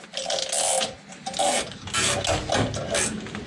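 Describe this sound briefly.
Nylon zip ties being pulled tight, their locking heads ratcheting in several quick runs of clicks, mixed with handling knocks.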